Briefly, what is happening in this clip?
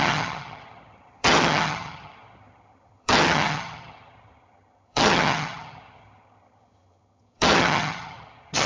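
Gunshots from a long gun, about eighteen in all, each with a long echoing tail.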